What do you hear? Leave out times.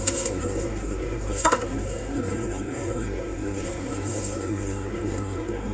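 Steady machine hum beneath a handful of sharp clinks of metal spatulas on the steel cold plate as rolled ice cream is scraped up and packed into a paper cup.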